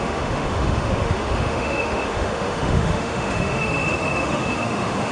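Water rushing over small rapids in a shallow rocky river, a steady noise with a low rumble underneath.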